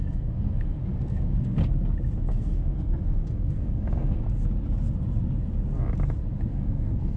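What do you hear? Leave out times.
Car driving on a wet road, heard from inside the cabin: a steady low rumble of engine and road noise, with a few light knocks.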